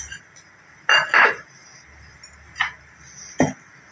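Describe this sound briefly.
Metal spoon clinking and tapping against a stainless steel bowl while dry wheat flour, rice flour and salt are stirred together. The taps are scattered.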